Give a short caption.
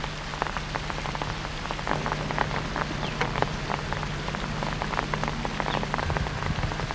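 Rain falling, with many irregular drops ticking on hard surfaces over a steady hiss.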